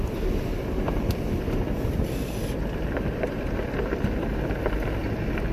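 Two-door Jeep Wrangler JK driving along a dirt track, heard from inside the cab: a steady low rumble of engine and tyres, with scattered small rattles and clicks.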